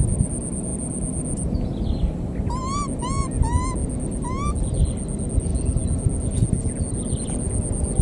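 Low rumbling noise runs under a steady high-pitched buzz, which breaks off briefly about one and a half seconds in and again near the end. Between about two and a half and four and a half seconds in, four short animal calls sound, each rising in pitch, about half a second apart.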